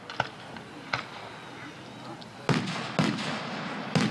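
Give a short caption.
Aerial fireworks shells bursting overhead: a series of about nine sharp bangs at uneven intervals, each with a short echo.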